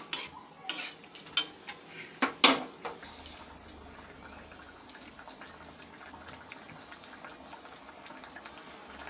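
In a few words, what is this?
stirring in wok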